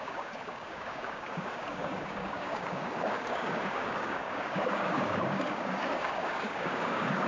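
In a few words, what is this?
sea waves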